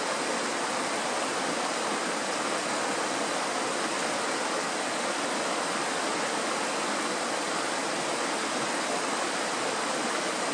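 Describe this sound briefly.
Shallow mountain stream running over stones and a small riffle: a steady, unbroken wash of flowing water.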